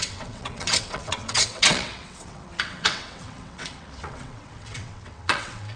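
Metal tools knocking and clicking against the car's front suspension and body, a string of sharp, irregular clanks with a steady low hum behind.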